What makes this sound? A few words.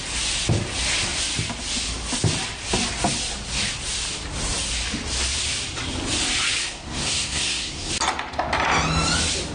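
scraping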